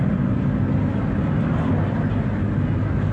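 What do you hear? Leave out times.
Steady road and engine noise heard from inside a moving car's cabin.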